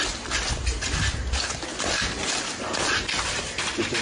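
Footsteps and scattered sharp knocks as a large metal cooking pot is carried by hand and brought down onto a stove burner, with clear knocks about two and three seconds in.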